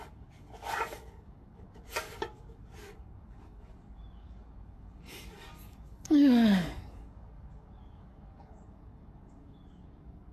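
A person's short, loud vocal outburst about six seconds in, starting with a burst of breath and sliding down in pitch. Before it come a few brief noisy sounds.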